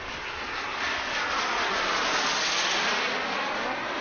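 A pair of radio-controlled model aircraft making a pass, their engine noise swelling to a peak about two seconds in and then fading as they go by.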